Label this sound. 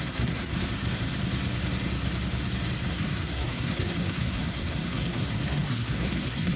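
motorcycle engine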